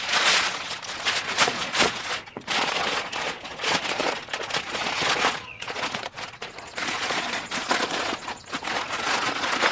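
Aluminum foil crinkling in irregular rustles and crackles as it is folded and pressed around a rack of baby back ribs, with a couple of brief pauses.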